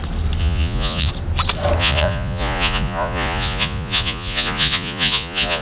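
Ratchet pipe cutter clicking as it is squeezed shut around green PP-R polypropylene water pipe: an uneven run of sharp clicks, the loudest about four and a half and five and a half seconds in, over a low steady rumble.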